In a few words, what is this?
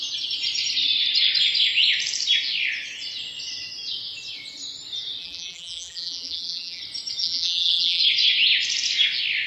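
bird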